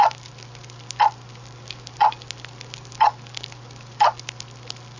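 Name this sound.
ticking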